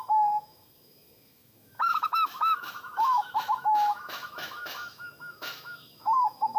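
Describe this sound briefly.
Zebra dove (perkutut) cooing.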